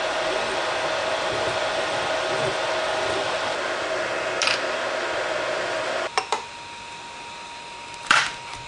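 Ender-3 V2 3D printer running a print: a steady whir of its fans and motors with a held hum, and a single click about four seconds in. It cuts off abruptly about six seconds in. A few sharp plastic clicks follow, the loudest about eight seconds in, as the printed calibration cubes are handled.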